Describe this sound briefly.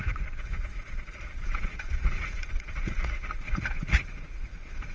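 Mountain bike rattling and rumbling over a rough dirt trail, picked up through a handlebar-mounted camera, with many knocks from bumps.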